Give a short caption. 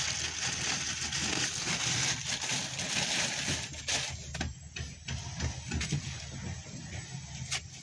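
A clear plastic bag crinkling and rustling as it is handled and filled.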